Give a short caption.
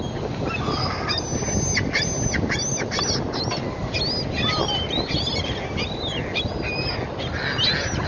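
A flock of ring-billed gulls calling: many short, bending cries scattered throughout, over a steady low background rumble.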